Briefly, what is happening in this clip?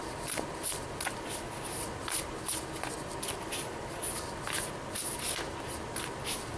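Tarot cards being shuffled by hand off to the side.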